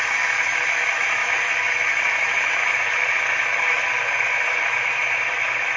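A fidget spinner spinning with a steady whir from its bearing.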